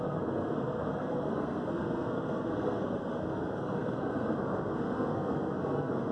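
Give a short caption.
Steady road noise inside a car's cabin at highway speed: tyre and engine noise as an even rushing, with no distinct events.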